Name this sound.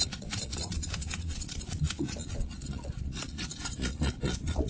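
fish scaling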